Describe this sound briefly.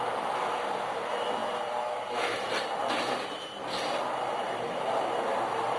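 Electric immersion (stick) blender running in a pot, puréeing thick split pea soup.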